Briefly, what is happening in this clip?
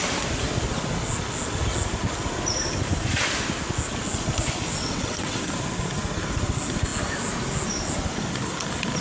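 Steady high-pitched insect drone, a single held buzzing tone.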